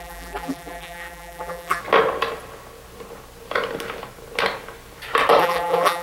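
Metal door hardware on a wooden plank door clinking and clunking as it is worked by hand: a few separate knocks about a second apart, the loudest near the end.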